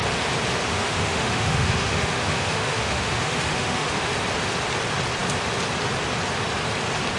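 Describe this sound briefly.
Steady heavy rain falling and splashing during a thunderstorm.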